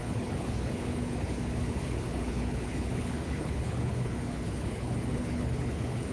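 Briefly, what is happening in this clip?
Speed boat's engines droning steadily under way: a loud, even low hum with a couple of steady low tones, over the rush of churning water.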